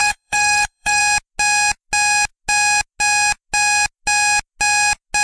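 Countdown timer alarm beeping at zero: loud, evenly spaced beeps of a single pitch, about two a second, starting suddenly out of silence. The alarm signals that the countdown has run out.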